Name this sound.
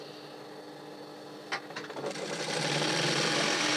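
sewing machine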